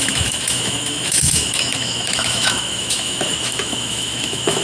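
Scattered light clicks and taps from an analog multimeter and its test leads being handled on the workbench, with a louder clatter about one and a half seconds in.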